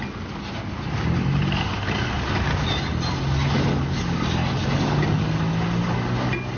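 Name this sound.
truck engine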